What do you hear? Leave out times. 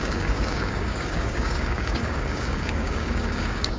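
Steady low rumble of wind buffeting the microphone while moving along a paved path, with scattered faint ticks.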